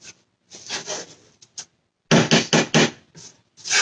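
Wooden spoon stirring a saucepan of thick grits, scraping the pot, then knocked against the pan four times in quick succession a little over two seconds in.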